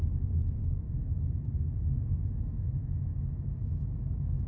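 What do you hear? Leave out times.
Steady low rumble of road and engine noise inside a moving car's cabin.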